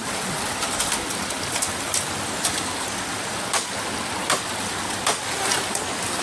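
Long dry bamboo pole being pulled and handled through dry brush: sharp cracks and knocks every second or so, the loudest a little past the middle, over the steady rush of a small stream.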